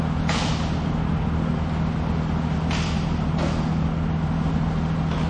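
A steady low hum, with four sharp clacks of hockey sticks and puck at the far end of the rink, scattered through.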